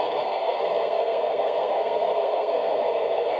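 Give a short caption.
Williams O scale RS-3 model locomotive's True Blast Plus sound system playing a diesel engine sound through its small onboard speaker, thin with no deep bass. It runs steadily.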